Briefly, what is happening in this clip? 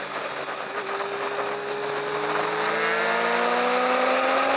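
Sport motorcycle engine at speed on a race track.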